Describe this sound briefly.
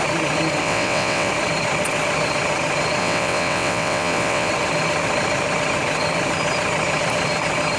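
Engine of a stopped vehicle idling steadily, with a constant even hum and hiss and no change in level.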